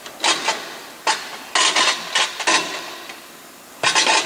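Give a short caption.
Irregular metal clanks, knocks and clicks as a turbocharger on its exhaust up-pipe is lowered into an engine bay and worked into position against the surrounding parts.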